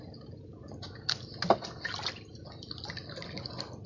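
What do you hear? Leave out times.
Water dripping and splashing, with scattered knocks, clicks and rustles, as a line of collapsible net crab traps is hauled from the sea and stacked in the boat's hull.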